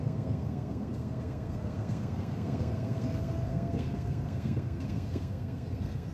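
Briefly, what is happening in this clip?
A diesel-hauled passenger train passing close alongside on the next track, heard from the open window of another moving train.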